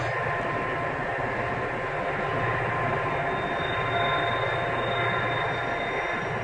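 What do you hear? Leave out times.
Freight train passing at speed: steel wheels rolling and cars rattling over the rails, with the deep hum of a Rio Grande diesel locomotive running mid-train.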